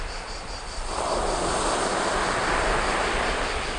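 Sea waves washing onto a shore, one surge swelling up about a second in and easing off near the end, with wind rumbling on the microphone.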